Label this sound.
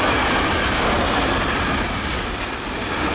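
train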